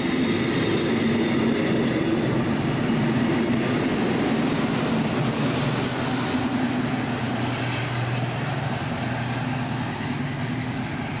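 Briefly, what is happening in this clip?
Class 219 diesel-hydraulic locomotive pushing a regional train past, its engine under power and growing steadily louder as it draws near, with rolling noise from the coaches; loudest as the locomotive passes.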